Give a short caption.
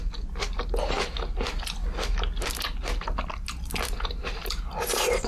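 Green grapes being bitten and chewed close to a lapel microphone: many crisp crunches as the skins pop, between softer chewing.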